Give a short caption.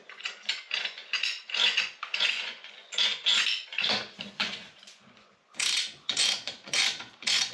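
Socket ratchet wrench clicking in quick back-and-forth strokes as it tightens the bolts that mount a hand-crank winch to a steel tube frame.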